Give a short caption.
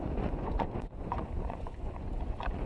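Strong wind buffeting the microphone, with choppy water splashing and slapping against the kayak's hull.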